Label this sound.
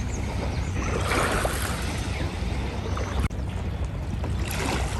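lake water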